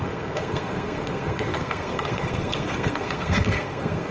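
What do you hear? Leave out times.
Steel spoon stirring liquid in a stainless steel vessel, clinking irregularly against the sides as the sugar is mixed in.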